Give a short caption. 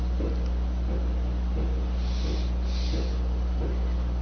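A steady low electrical hum in the recording, with a few short breathy puffs at the microphone.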